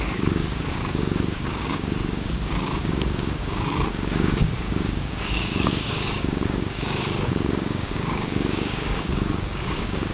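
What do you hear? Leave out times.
Domestic cat purring softly and steadily while being stroked.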